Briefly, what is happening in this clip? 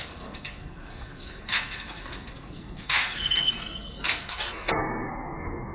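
Scarlet macaw flapping its wings while hanging upside down from a perch: a run of irregular whooshing bursts of wing noise.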